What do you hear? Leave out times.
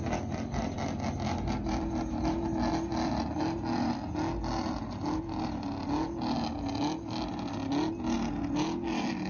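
Pickup truck engines revving over and over as trucks drive slowly past.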